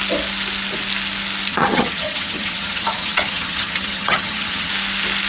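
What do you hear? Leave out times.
Sliced onions, whole garlic and green chillies sizzling in mustard oil in a frying pan, a steady hiss that grows a little louder. A few knocks as the wooden spatula stirs and strikes the pan.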